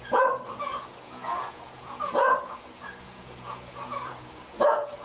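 A dog barking three times, short sharp barks about two and a half seconds apart.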